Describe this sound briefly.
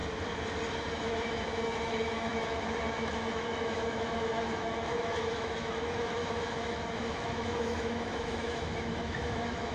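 A Class 66 diesel-electric freight locomotive.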